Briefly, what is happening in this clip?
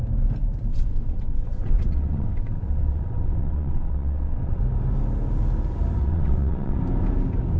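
A car driving along a winding hill road, giving a steady low rumble of engine and road noise.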